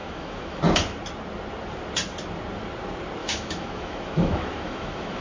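A handful of short, sharp clacks and a couple of dull knocks over a steady background hiss, as a paper target is handled on the carrier at an indoor range lane.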